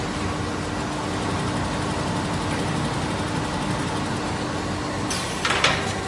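Automatic four-side quilt sewing machine and the factory machinery around it running steadily, with a steady hum that stops about five seconds in. A few short, sharp noises follow near the end, the loudest just before the end.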